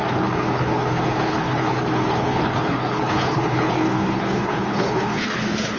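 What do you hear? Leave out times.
Go-kart engines running.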